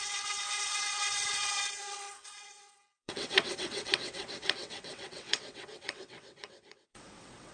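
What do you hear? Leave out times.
A small hammer taps rapidly on the rim of a stainless steel Sierra cup, about ten quick metallic strikes.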